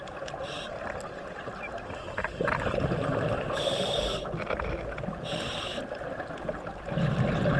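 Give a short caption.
Scuba diver breathing through a regulator underwater: several long gurgling rushes of exhaled bubbles, alternating with about five short, high hisses of inhalation.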